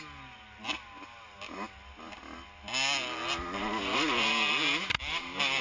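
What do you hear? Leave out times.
Yamaha YZ85 two-stroke dirt bike engine revving hard close to the microphone, its pitch climbing and dropping again and again as it rides the track.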